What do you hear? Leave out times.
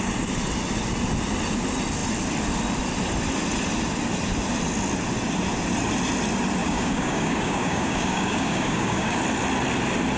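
A helicopter's rotor and engine running steadily as it hovers low over the grass.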